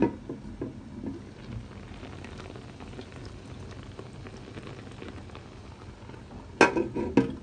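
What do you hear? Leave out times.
Spoon stirring and scraping in a bowl while a dipping sauce is mixed, over a steady low hum.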